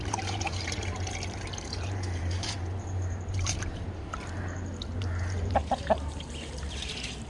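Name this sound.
dripping water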